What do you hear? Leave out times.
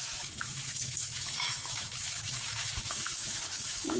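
Dosa batter sizzling on a hot pan.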